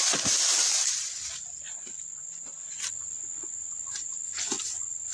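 A knock of a pole-mounted dodos chisel at the start, then a loud rustling scrape lasting about a second and a half. Near the end a short thud as a thrown oil palm fruit bunch lands, over a steady high insect drone.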